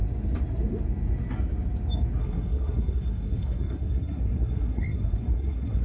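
Steady low rumble of an AVE high-speed train running at speed, heard from inside the passenger cabin.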